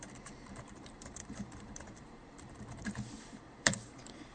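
Typing on a computer keyboard: a run of light key clicks, with one sharper, louder keystroke about four seconds in.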